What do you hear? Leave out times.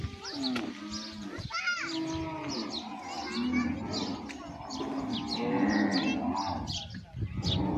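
A herd of zebu cattle mooing, many calls overlapping one another with hardly a break.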